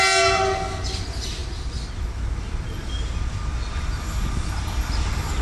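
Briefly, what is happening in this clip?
GE-built WDG-4G diesel freight locomotive approaching with its train: the sound of engine and wheels grows steadily louder as it draws alongside.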